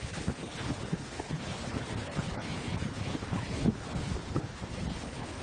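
Heavy ocean surf churning and washing around a pier piling, a dense steady wash of water, with wind buffeting the microphone.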